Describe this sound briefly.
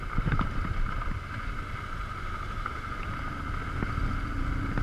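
BMW R1150GS Adventure's boxer-twin engine running while the bike rides a gravel track, with tyre and wind noise.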